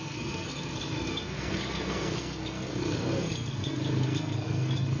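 Steel chain links clinking and jingling as they are handled and hung on hooks. An engine runs steadily underneath.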